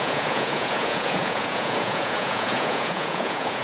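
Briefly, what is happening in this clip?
Fast water of a small rocky mountain stream rushing and splashing over stones close to the microphone, a loud, steady rush.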